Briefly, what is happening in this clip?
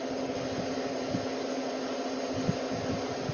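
Wood lathe motor whining as it is sped up.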